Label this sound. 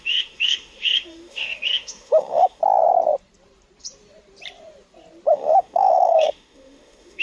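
dove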